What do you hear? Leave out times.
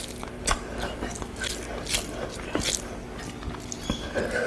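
A man chewing mouthfuls of rice and mutton curry eaten by hand, close to the microphone, with many short wet smacking clicks.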